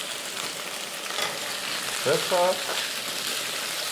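Chicken pieces frying in oil in a wok, a steady sizzle as the meat browns. A short voice sound, like a brief hum, comes about two and a half seconds in.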